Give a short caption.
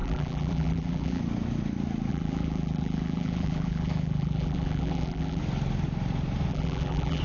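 Komatsu D65PX bulldozer's diesel engine running steadily with a low drone as the dozer tracks along the road. In the later part a passing vehicle's engine rises and falls in pitch.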